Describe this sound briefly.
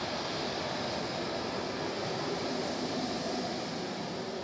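ÖBB push-pull passenger train with a Class 1144 electric locomotive at the rear passing by.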